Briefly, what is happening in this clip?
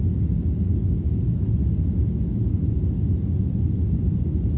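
Steady low rumble of a jet airliner heard from inside the passenger cabin: engine and air noise, unchanging throughout.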